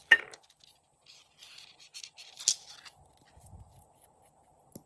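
Small plastic nail polish bottles being handled and the cap twisted off one: a sharp click just after the start, crackly scraping and clicking through the middle with another sharp click a little before three seconds in, and a small tick near the end.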